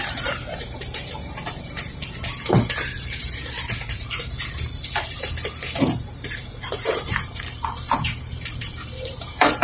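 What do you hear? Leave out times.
Scattered light metal clinks and taps from parts being handled and fitted on the head of a 6-bolt oil expeller.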